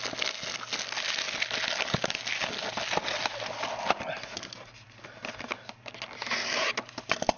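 Plastic shrink wrap crinkling and crackling as it is torn and peeled off a sealed trading-card hobby box, with many sharp crackles.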